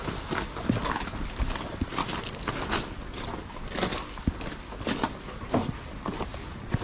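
Footsteps crunching on loose gravel as several people walk, an uneven run of steps about one to two a second.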